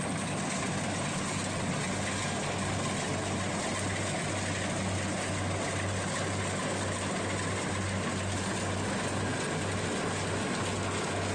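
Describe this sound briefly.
Tracked rice combine harvester's diesel engine running steadily under load as the machine cuts and threshes rice: a loud, even drone with a low hum.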